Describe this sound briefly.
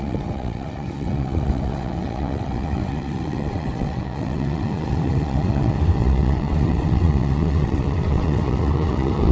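John Deere S770 combine harvester running while cutting wheat with its MacDon FlexDraper header.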